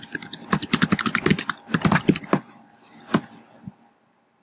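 Typing on a computer keyboard: a quick run of keystrokes for about two and a half seconds, then a few last taps before it stops.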